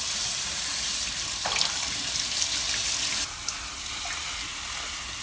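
Tap water running onto a bathroom heater-dryer's plastic mesh filter in a washbasin, splashing as the filter is rinsed of dust. The water starts at once, with a few sharper splashes, and drops to a softer rush about three seconds in.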